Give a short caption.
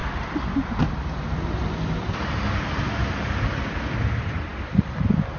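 Steady outdoor street noise on a phone microphone, with a few short knocks and thumps from feet stepping and landing on railings and stone.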